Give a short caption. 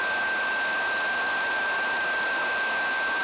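Home-built miniature turbojet engine running steadily: a loud rush of exhaust under a high, steady turbine whine.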